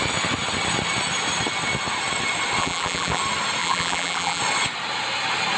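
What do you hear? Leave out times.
Sawmill band saw running continuously, its blade cutting red meranti timber into thick boards. The noise is steady.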